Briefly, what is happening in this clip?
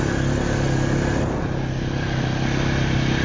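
Single-cylinder ATV engine running under way on a dirt trail.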